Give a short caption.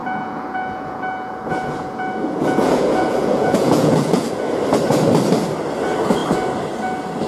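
A JR Hokkaido KiHa 40 diesel railcar passes with its wheels clattering over the rail joints, while a warning bell rings in an even, repeating pattern.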